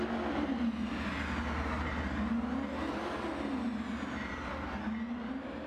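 Car engine revving up and down again and again during a smoky burnout or donuts, over the hiss of spinning tyres, gradually fading near the end.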